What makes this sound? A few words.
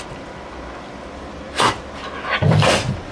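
dog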